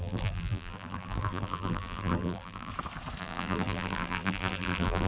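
A steel road bike on 30 mm tyres rolling over a rough dirt road: a loud, rumbling noise of tyres and wind on the microphone, with a dense patter of small rattles and clicks from the bike shaking over the gravel.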